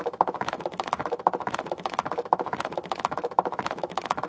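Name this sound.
clicking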